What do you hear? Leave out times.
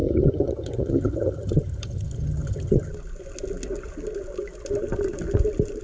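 Muffled water sloshing and gurgling as heard by a camera underwater, rising and falling in irregular swells with scattered clicks and knocks.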